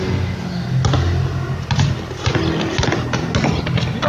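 Basketball bouncing on a hard outdoor court: five sharp bounces, roughly half a second to a second apart, as a player dribbles.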